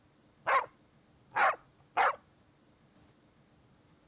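A dog barking three times in quick succession, three short barks less than a second apart.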